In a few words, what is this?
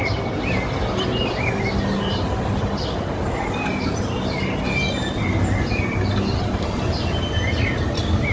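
fairground ride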